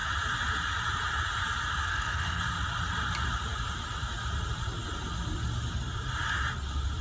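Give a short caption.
Steady hiss of hot air blowing from a hot air rework station's Quadra-Flow nozzle, set to about 12–13 psi, onto a surface-mount chip to reflow its solder.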